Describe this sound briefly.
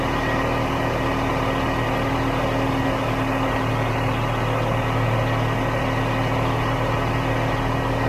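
Snowmobile engine idling steadily.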